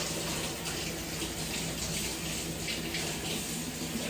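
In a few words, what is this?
water tap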